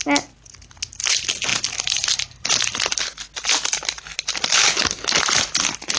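Foil wrapper of a Pokémon card booster pack crinkling and tearing as it is opened, in irregular crackly bursts.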